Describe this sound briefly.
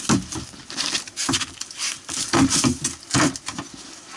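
Irregular knocks, scrapes and rustling from a firefighter picking apart foil-faced insulation and wooden boards around a metal stove chimney pipe, opening it up to find where the smoke is coming from.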